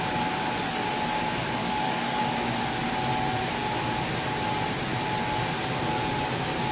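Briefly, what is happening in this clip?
Industrial cut-vegetable washing machine running: a steady rush of water and air with a constant machine whine and hum.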